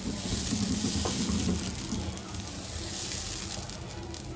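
Dosa batter sizzling on a hot tawa as a steel ladle spreads it in spirals, a steady hiss with a few faint ticks.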